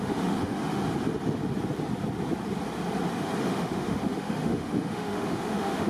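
Churning water rushing in a glass-bottom tour boat's stern wake, a steady wash with wind blowing on the microphone.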